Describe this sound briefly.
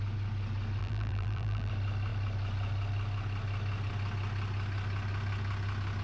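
Ram 2500 Heavy Duty pickup engine running with a steady, deep hum at low speed as the truck backs up slowly.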